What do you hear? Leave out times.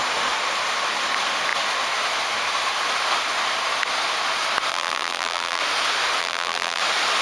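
Several O-gauge electric model trains running at once on three-rail track: a steady rushing hum of wheels and motors, with occasional light clicks.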